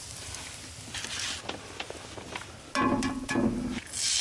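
An egg is knocked several times against a cast-iron skillet to crack it, about three seconds in. Near the end it drops into the hot bacon grease and a loud sizzle starts and grows.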